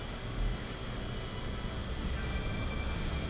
Fengshi Rd., Shigang Dist., Taichung City - Next to the factory
Out of the factory, Factory sound, Traffic sound, Bird call, Binaural recordings, Sony PCM D100+ Soundman OKM II
Taichung City, Taiwan, 1 November 2017